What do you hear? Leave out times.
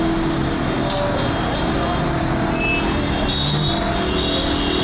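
Steady mechanical hum and rumble, with a few light clicks.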